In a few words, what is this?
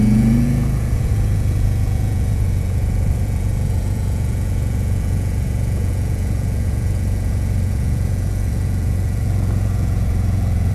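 motorcycle engine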